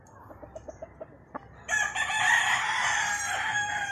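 A rooster crows once: a single long, fairly level call of about two seconds beginning about halfway in, after a quiet stretch with a few faint clicks.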